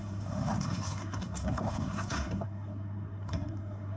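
Hard plastic parts of a Play-Doh Ice Cream Maker toy being handled and fitted together: light clicks and one sharp knock a little past two seconds in, over a steady low hum.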